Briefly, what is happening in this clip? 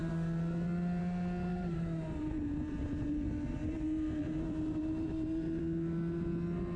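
Honda CBR600F inline-four engine heard from on board at track speed.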